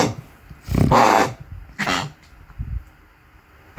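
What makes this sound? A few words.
dog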